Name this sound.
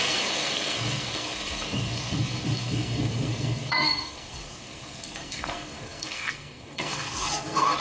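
cooking pan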